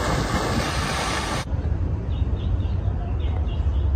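Even splashing hiss of a fountain jet falling into its pool, which cuts off abruptly about one and a half seconds in. After that, small birds chirp in short repeated notes over a low rumble.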